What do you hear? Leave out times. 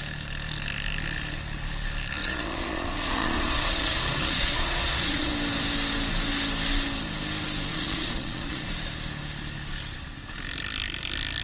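Motocross bike engine revving up and down over and over as the rider accelerates and shifts along a dirt track, heard close up from onboard, with a few sharp knocks from the bike over bumps.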